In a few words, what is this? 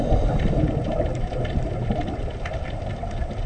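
underwater noise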